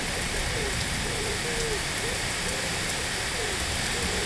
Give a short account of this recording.
Zoom H4n, Storm + Rain, early.